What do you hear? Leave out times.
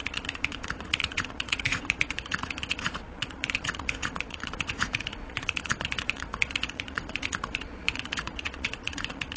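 Continuous rapid typing on a KBDFans Odin V1 mechanical keyboard: KNC Keys Green Jacket tactile switches on an FR4 plate with Infinikey Blacklight keycaps, each keystroke a sharp click.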